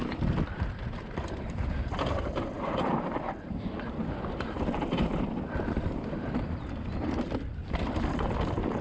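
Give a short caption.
Mountain bike riding down a dirt forest singletrack: knobbly tyres rolling and skidding over dirt and roots, with frequent knocks and rattles from the bike over bumps and wind buffeting the microphone.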